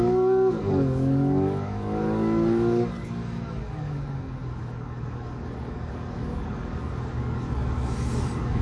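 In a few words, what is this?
car engine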